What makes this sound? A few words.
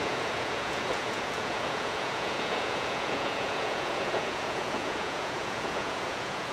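train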